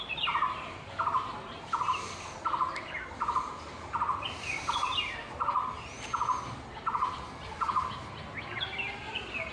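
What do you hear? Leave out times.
Blue-throated barbet calling.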